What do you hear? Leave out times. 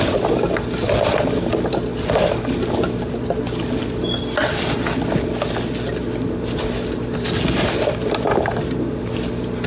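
Chopped potatoes and vegetables being tossed by hand in a speckled enamel roasting pan.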